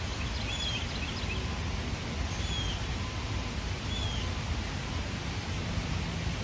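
Steady low rumble of wind on the microphone, with a few faint bird chirps about half a second in and two short whistled bird notes around two and a half and four seconds in.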